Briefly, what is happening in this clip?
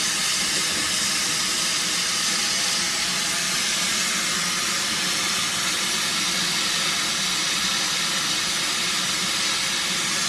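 Steam locomotive standing at the platform, its steam hissing steadily.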